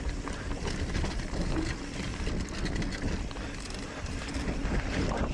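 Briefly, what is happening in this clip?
Wind rushing over the microphone of a camera riding on a hardtail mountain bike, under the rolling of the tyres on dirt and rock, with many small knocks and rattles from the bike over rough trail.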